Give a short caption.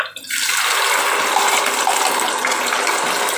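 Blended chili paste frying in hot oil in a pan.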